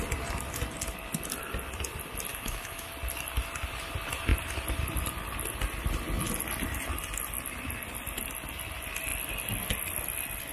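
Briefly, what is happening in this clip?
H0 model train carrying the camera, running along the layout's track: a steady rumble and rattle of the small wheels over the rails and rail joints, with a faint steady motor whine.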